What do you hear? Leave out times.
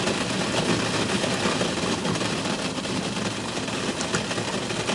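Steady rushing hiss from a stainless steel steamer pot heating water on the stove, with a few faint light taps as silicone cupcake cups are set onto the perforated steamer tray.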